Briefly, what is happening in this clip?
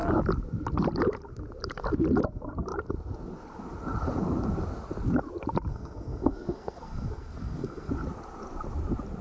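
Muffled underwater sound from a GoPro in its waterproof housing as a swimmer moves and breathes out: dull churning water and bubbles, with frequent knocks, and almost nothing in the higher range.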